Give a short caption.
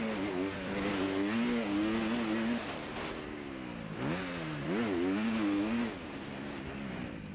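Motocross bike engine heard from the rider's helmet camera, revving up and falling off over and over as the throttle is opened and closed.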